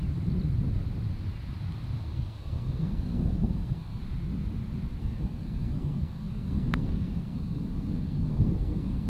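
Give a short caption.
Wind buffeting the microphone, a steady low rumble.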